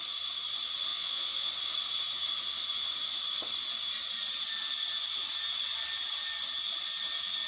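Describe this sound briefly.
Sawmill band saw ripping a mahogany log into planks: a steady high-pitched blade whine over the hiss of the cut.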